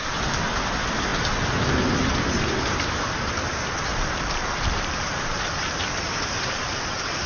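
Steady rain pouring down on the yard and roofs, with a low rumble underneath.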